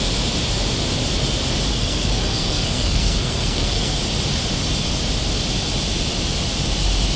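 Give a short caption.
Cicadas calling in a noisy, steady, unbroken chorus, with a low rumble underneath.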